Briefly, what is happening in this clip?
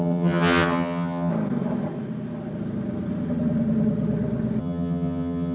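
2016 Ford Mustang GT's 5.0 V8 running with the rear exhaust section removed, so it exhausts open behind the mid-pipe.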